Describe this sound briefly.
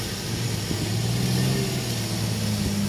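Nissan Patrol off-roader's engine working hard as it drives through a deep muddy puddle, with water splashing around the wheels; the engine note rises and falls under load.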